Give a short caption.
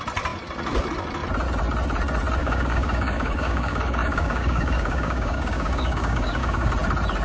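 Steady engine running sound with a heavy low rumble, like a diesel pump engine at idle.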